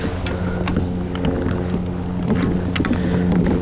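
Steady low hum with scattered light knocks, clicks and small splashes of rod, net and water as a bass is worked to the net beside a fishing kayak.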